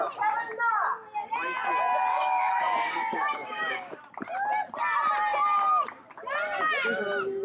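Young children's high-pitched voices shouting and calling out together, some calls drawn out long, with no clear words.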